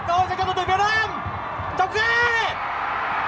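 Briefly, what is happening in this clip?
A football commentator's excited, drawn-out shouts.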